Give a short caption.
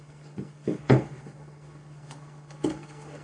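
Mora Companion MG carbon-steel Scandi-ground knife whittling a pine block.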